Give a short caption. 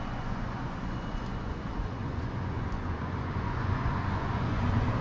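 City street traffic: cars driving past one after another over a steady low engine rumble.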